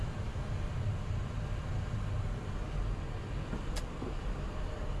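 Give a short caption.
Steady low rumbling background noise.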